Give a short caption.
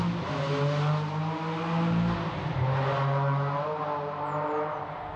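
Air-cooled flat-six engines of classic Porsche 911 rally cars driven hard, the revs rising and falling again and again with quick gear changes.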